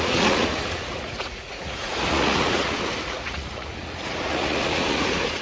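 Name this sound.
ocean waves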